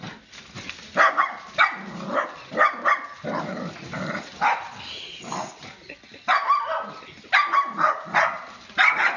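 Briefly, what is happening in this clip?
Small dog barking over and over in quick runs with short pauses, agitated at a walking Sony Aibo robot dog.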